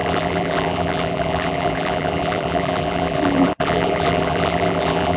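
Steady running noise of a printing-plant conveyor line carrying finished hardcover books, with a constant mid-pitched hum. A short low chirp comes about three and a half seconds in, followed at once by a brief sudden dropout to silence.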